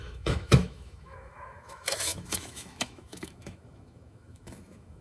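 A knock about half a second in, then a torn paper label crinkling as it is picked up and handled, with a few sharp crackles around one and a half to two and a half seconds in that fade to faint handling noise.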